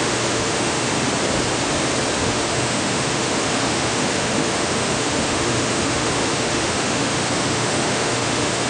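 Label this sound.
hiss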